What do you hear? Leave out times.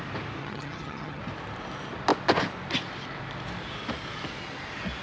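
Eating by hand from a paper food box: fingers working biryani rice.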